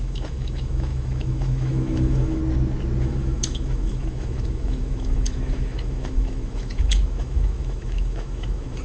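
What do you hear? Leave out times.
A person chewing boiled lobster meat close to the microphone, with scattered sharp mouth clicks and smacks over a steady low hum.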